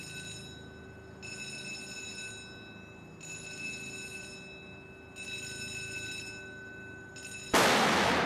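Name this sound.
arc blast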